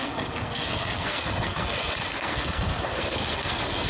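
Footsteps sloshing and splashing through shallow river water, with wind rumbling on the microphone.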